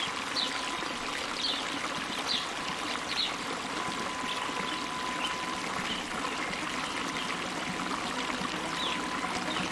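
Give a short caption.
Steady rushing noise like running water.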